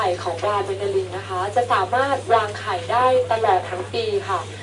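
A woman speaking Thai through a microphone, over a steady low hum.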